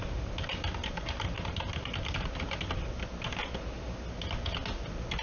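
Typing on a computer keyboard: clusters of quick keystrokes with short pauses between them.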